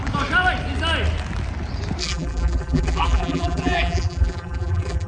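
Shouts and calls from players and onlookers at a youth football match, coming in short bursts over a steady low hum, with a single sharp knock about one and a half seconds in. A louder voice close by starts near the end.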